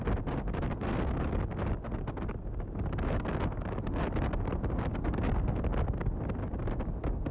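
Wind buffeting the microphone of a phone on a motorboat under way: a loud, steady rush broken by rapid gusty thumps.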